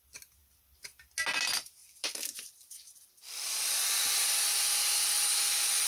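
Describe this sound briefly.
Light clicks and a short metallic clatter as sheet-metal pieces are handled.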